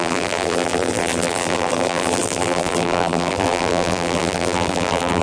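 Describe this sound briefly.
Ocean surf washing against coastal rocks as a steady rushing noise, with a deep rumble underneath.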